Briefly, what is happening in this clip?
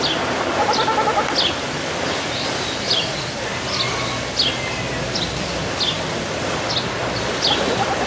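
Birds calling in an aviary.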